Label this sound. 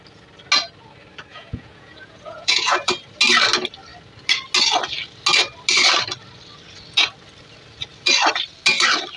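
spatula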